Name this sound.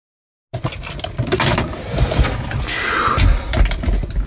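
handling noise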